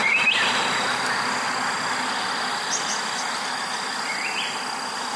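Evening forest ambience: a steady high-pitched insect drone with a soft background hiss, broken by a short rising chirp about half a second in and another near the end.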